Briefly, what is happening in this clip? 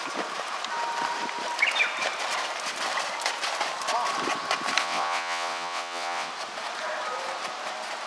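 Hoofbeats of a ridden Thoroughbred horse on a soft dirt arena: a steady run of dull thuds.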